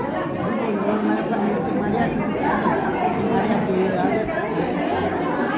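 Crowd chatter: many people talking at once in a large room, with no single voice standing out.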